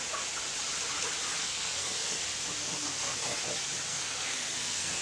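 Water rushing steadily through a storm drain tunnel, a constant hissing rush that echoes off the concrete, with faint voices beneath it.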